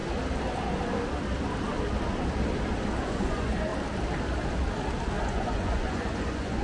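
Fountain water splashing in a steady rush, with people's chatter mixed in.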